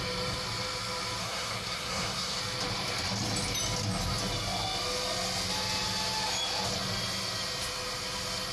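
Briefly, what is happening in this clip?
Rear-loading refuse truck idling at the kerb while its bin lift and hydraulics work, emptying wheelie bins.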